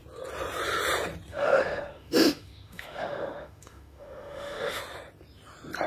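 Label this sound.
chewing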